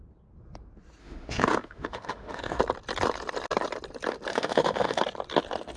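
Hard-bodied plastic lures clattering in a plastic compartment tackle box as a hand rummages through them: a dense run of clicks and rattles starting about one and a half seconds in and stopping just before the end.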